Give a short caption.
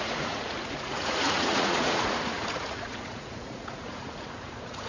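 Ocean surf breaking and washing up the shore.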